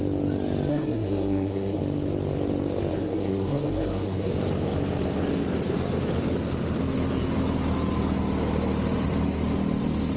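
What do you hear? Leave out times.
Snowmobile engines running.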